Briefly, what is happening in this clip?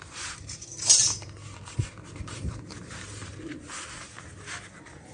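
A sheet of calendar paper being folded and creased by hand: soft rustling and sliding of the paper with scattered crackles.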